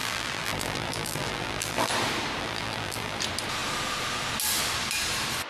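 Metal hand tools clinking on engine parts: a dozen or so irregular sharp clicks and clinks over steady workshop noise, while a socket wrench works on the engine. Near the end the background drops suddenly.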